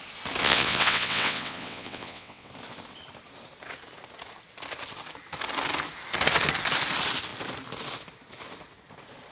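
Downhill mountain bikes passing close by on a dirt track, twice: each a rush of knobby tyres on soil with fast clattering of chain and suspension, the first about half a second in and the second about six and a half seconds in.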